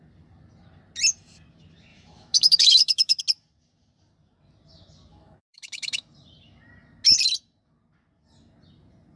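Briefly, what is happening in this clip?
Lovebirds calling inside a nest box: sharp high chirps.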